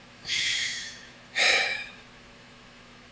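A man's breathing: a soft breath about half a second in, then a short breathy sigh just after.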